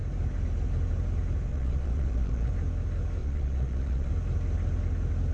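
Steady low drone of an AM General M998 Humvee's V8 diesel engine, heard inside the cabin, with a brief dropout about a third of half a second in.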